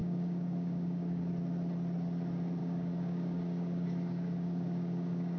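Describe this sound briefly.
Jet airliner engines heard from inside the cabin during landing: a steady drone with a strong hum.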